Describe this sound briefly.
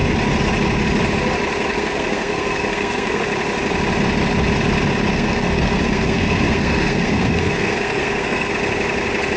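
New Flyer Xcelsior XN40 city bus's CNG engine running and idling.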